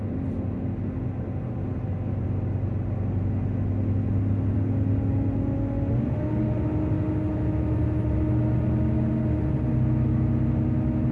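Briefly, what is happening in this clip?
Volvo B9TL double-deck bus heard on board: the engine and its loud cooling fan whine steadily in several held tones.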